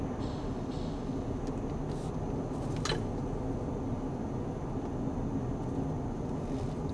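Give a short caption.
Steady road and engine rumble heard from inside a moving car, with a few faint clicks.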